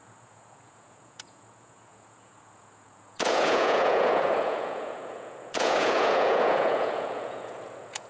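Two gunshots from an AR-15 pistol, fired one-handed about two and a half seconds apart; each crack is followed by a long echo that rolls away over two to three seconds. Crickets chirp steadily underneath.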